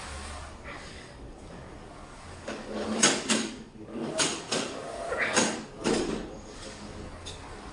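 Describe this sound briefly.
Metal gym equipment clanking and rattling.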